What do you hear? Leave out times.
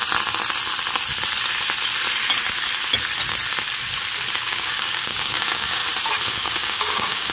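Fresh curry leaves, coriander and chillies dropped into hot ghee, sizzling loudly at once as the tempering for curd rice fries.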